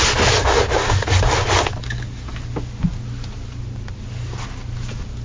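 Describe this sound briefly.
Wood-backed bristle shoe brushes scrubbed fast back and forth over the leather of tassel loafers, a dense run of many short brush strokes.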